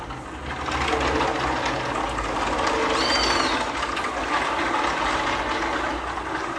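Frameless 8 mm glass sliding-door leaves rolling along their bottom track as they are pushed one after another to stack at the side, a steady low rolling noise. A brief high chirp sounds about three seconds in.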